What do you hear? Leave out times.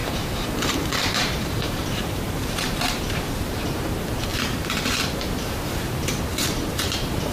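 A sheet of white paper being creased and torn in half along its fold by hand.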